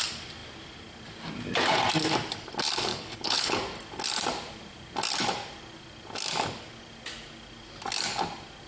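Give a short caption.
Hand ratchet with a long extension clicking in short bursts as it is swung back and forth to tighten a fastener.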